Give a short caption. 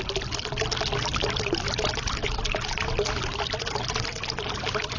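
Steady trickling, pouring water with small gurgles running through it, broken by two momentary dropouts.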